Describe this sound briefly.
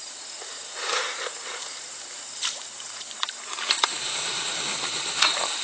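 Insects trilling in a steady high-pitched chorus.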